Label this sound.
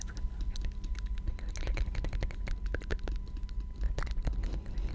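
ASMR clicks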